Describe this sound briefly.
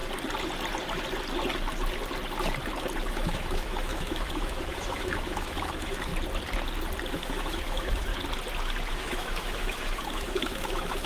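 A small stream running steadily over rocks, a continuous trickling of water.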